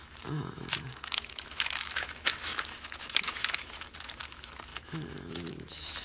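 Pages of a thick journaling Bible being flipped through by hand: a quick run of paper flicks and rustles.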